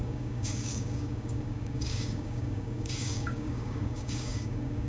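WCS Lithe open-comb safety razor scraping through five or six days of stubble on a lathered scalp, one short rasping stroke about every second, over a steady low hum.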